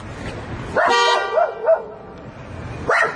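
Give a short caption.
Car horn blaring in long steady blasts and short toots, sounded by a dog pawing at the steering wheel from the driver's seat, with the dog's sharp barks in between.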